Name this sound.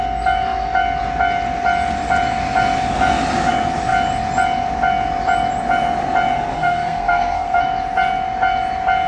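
railroad crossing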